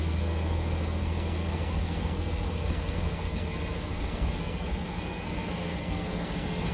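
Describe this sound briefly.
Leyland National 2 single-deck bus's diesel engine heard from inside the saloon while the bus is under way, a steady low drone.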